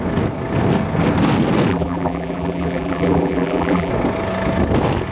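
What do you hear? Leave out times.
Wind buffeting the microphone in uneven gusts.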